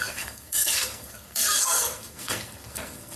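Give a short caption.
Flat metal spatula scraping and turning pumpkin stems and leaves in a metal kadai as they stir-fry in a little oil, with a faint sizzle.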